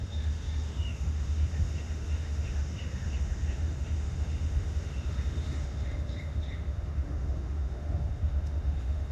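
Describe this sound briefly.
Wind buffeting the microphone in a steady low rumble.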